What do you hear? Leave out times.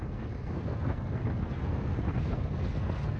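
Steady wind noise buffeting the microphone, over sea waves washing and splashing across a submerged concrete ledge.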